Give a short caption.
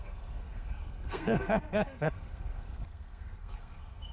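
Wind buffeting the microphone with a low, steady rumble, over a faint, even pulsing chirp of crickets.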